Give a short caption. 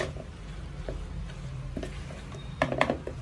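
Steel spoon stirring a thick, wet filling in a plastic mixing bowl: clusters of scrapes and light knocks against the bowl, with short pauses between them. A low steady hum runs underneath.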